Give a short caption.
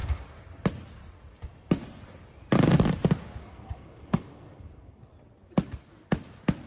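Fireworks display: aerial shells bursting overhead, over a dozen sharp bangs at irregular intervals, each trailing off in a fading rumble.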